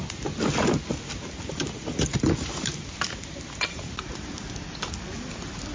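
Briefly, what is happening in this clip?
Campfire crackling with scattered sharp pops, along with a few dull low thuds.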